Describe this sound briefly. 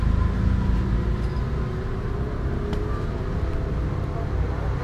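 Road traffic going by.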